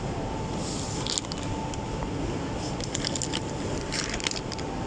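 Supermarket background hum with a faint steady whine, and a few brief soft rustles about a second in and again around three to four seconds in.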